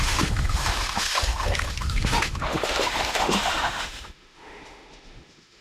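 Water splashing and sloshing close by, a dense run of crackling splashes that stops suddenly about four and a half seconds in, leaving only faint background.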